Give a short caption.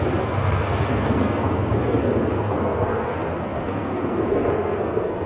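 Saab JAS 39 Gripen C fighter's Volvo RM12 jet engine in afterburner as the jet flies away, its roar with an uneven rumble growing fainter and duller as it recedes.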